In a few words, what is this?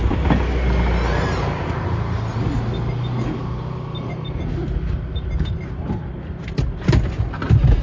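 handling noise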